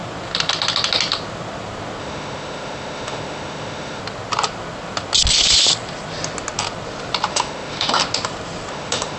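Computer keyboard being typed on in short bursts of keystrokes with pauses between them, the densest and loudest run of keys about halfway through.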